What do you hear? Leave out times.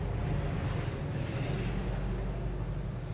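A steady low machine hum.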